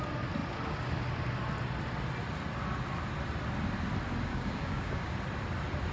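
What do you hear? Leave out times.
Steady road traffic and vehicle engine noise, with a couple of faint clicks.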